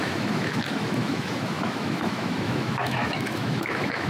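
Hoppy being poured from a bottle over ice in a glass, a steady fizzing pour as the foam rises. From about three seconds in, a run of crisp crackles and pops.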